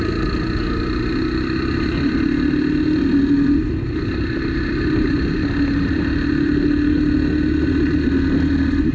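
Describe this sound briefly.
Motorcycle engine running steadily while riding, its pitch wavering a little with the throttle.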